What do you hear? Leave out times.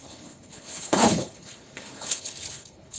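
Handling noise of wooden marking gauges and their boxes.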